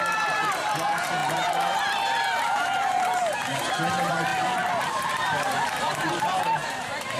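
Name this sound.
crowd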